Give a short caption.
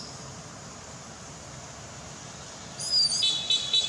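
Steady low rumble of distant traffic under high chirping calls.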